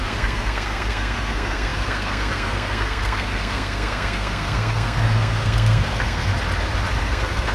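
Steady hiss of running, splashing water, with a low hum that swells briefly about five seconds in.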